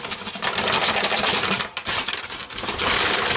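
A brown paper bag crinkling while plastic-wrapped ingredient packets and small plastic tubs rattle and clatter out of it onto a plastic cutting board. A dense, crackly rustle with a short lull about one and a half seconds in.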